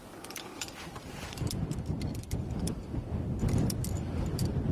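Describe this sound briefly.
Metal carabiners of climbing quickdraws clinking and jangling in several short clusters of clicks as they are handled and clipped onto a climbing harness's gear loops.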